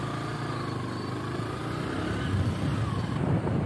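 A motorbike or scooter engine running as the two-wheeler rides off down the road, its low hum slowly getting a little louder.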